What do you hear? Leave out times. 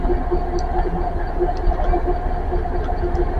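DB Cargo Class 66 diesel locomotive approaching slowly, its two-stroke V12 EMD engine running with a steady low rumble and a steady hum. It grows gradually louder as it nears.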